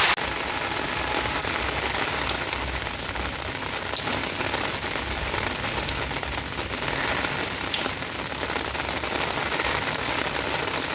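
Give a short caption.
Heavy rain falling, a dense steady hiss.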